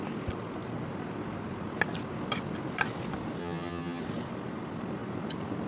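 A metal spoon clinking a few sharp times against a plate while eating, three clinks about two seconds in and two near the end, over a steady background hiss and rumble.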